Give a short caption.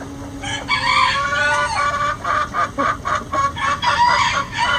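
A flock of chickens: hens clucking in quick repeated notes, with roosters crowing.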